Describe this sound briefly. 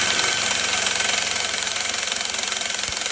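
Cordless drill driving a double-head sheet-metal nibbler attachment, cutting through 25-gauge sheet metal.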